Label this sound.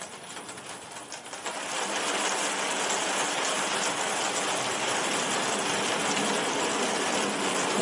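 thunderstorm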